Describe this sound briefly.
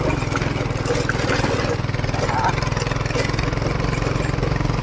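Motorcycle engine running steadily while riding along at an even pace.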